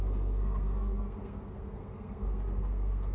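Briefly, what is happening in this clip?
Ride noise of a moving city bus or tram heard from on board.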